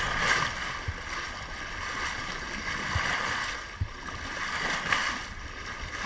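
Water rushing and splashing against a sailing yacht's hull as it moves through the waves. It swells with each wave about every two seconds and stops abruptly near the end.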